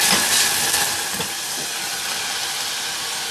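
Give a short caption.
Sliced onion and mushrooms sizzling as they sauté in oil in a stainless steel pot, with the clatter of stirring.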